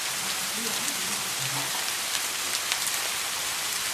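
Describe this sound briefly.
Steady hiss of rain.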